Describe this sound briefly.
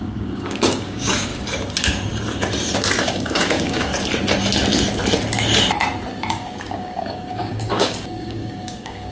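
A boxer and a pit bull licking ice cream off a metal teaspoon, with quiet, irregular wet smacks and clicks of tongue and lips.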